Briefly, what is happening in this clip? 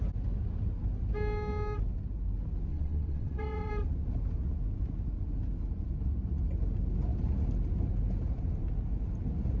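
Steady low rumble of a car driving, heard inside the cabin.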